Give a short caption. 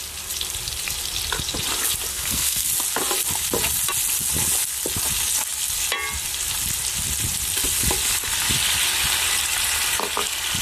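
Tomatoes, shallots and whole spices sizzling in oil in a metal pan over a wood fire, stirred with a spatula that scrapes and knocks against the pan.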